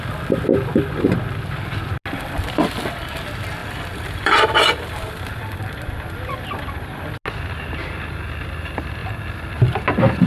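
Egg frying in a pan with a faint sizzle, broken by a few light knocks of a utensil on the pan and a louder short scraping rattle about four and a half seconds in.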